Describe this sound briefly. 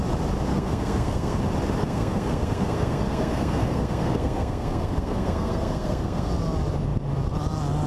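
Honda CRX rally car's engine run hard at high revs, over heavy wind and road noise.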